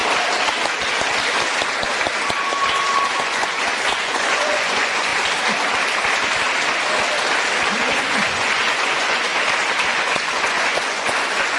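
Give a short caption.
Audience applauding steadily.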